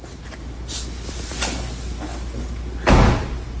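A car door shut: a single heavy thump about three seconds in, after a few seconds of faint rustling and handling noise.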